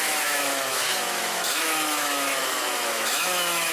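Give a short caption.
Racing kart engines revving.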